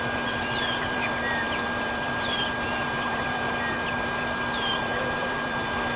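Short, high, falling bird chirps every second or two, with a few shorter notes between them, over a steady outdoor hiss, a thin constant high tone and a low hum.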